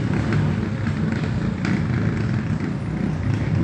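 Motor vehicles running slowly in stop-and-go traffic: a steady low engine rumble.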